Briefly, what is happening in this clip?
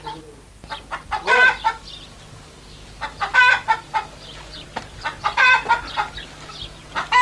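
Chickens clucking.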